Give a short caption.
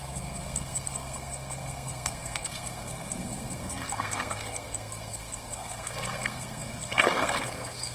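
Legs wading through shallow water: irregular sloshing and splashing as the feet and hands move about.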